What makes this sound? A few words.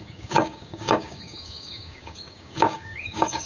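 knife chopping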